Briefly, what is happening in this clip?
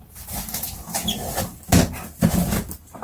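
A large cardboard box holding a PC case being turned over and shifted on a wooden table.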